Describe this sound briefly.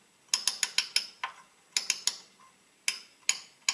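Scattered light metallic clicks and knocks as the loose screws and the cover of a 1920s Quixsum fractional adding machine are handled, with one sharper knock.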